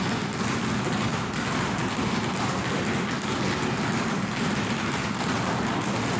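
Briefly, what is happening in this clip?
Basketballs bouncing continuously on a court, many thumps overlapping, with indistinct voices mixed in.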